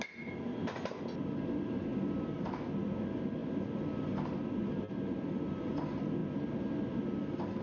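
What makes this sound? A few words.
anvil hammering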